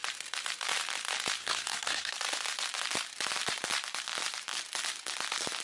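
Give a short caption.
TNT Fireworks ground fountains burning, a steady hiss of spraying sparks with dense crackling throughout.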